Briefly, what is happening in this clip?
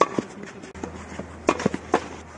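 Tennis rally.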